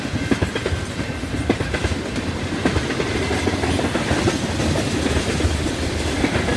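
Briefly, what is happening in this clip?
Railroad tank cars of a freight oil train rolling past. It makes a continuous rumble, with frequent knocks and clatter from the wheels and couplers.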